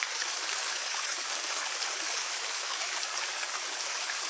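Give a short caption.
Small garden waterfall spilling into a koi pond: a steady, even splashing rush of falling water, bright and hissy with little low rumble.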